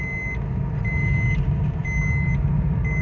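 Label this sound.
seat belt chime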